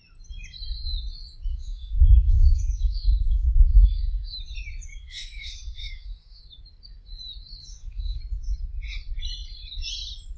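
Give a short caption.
Birds chirping and twittering, many short calls overlapping.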